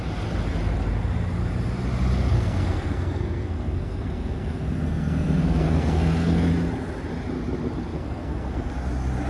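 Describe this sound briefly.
Road traffic passing on a wet road: cars and vans go by one after another, each swelling with tyre hiss over a low engine rumble.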